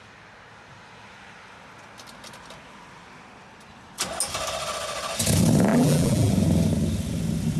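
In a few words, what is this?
car engine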